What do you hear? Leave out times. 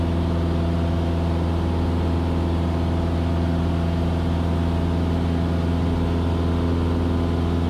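Cessna 172S's four-cylinder Lycoming IO-360 engine and propeller running steadily in flight: a constant drone with a strong low hum and an even stack of steady tones above it.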